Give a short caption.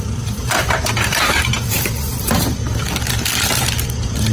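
Hard plastic parts of a Kaytee CritterTrail Carry & Go hamster habitat clicking and clattering against each other and the plastic base as they are unpacked, with plastic wrapping crinkling. A few scattered clatters.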